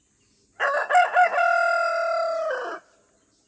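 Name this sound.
rooster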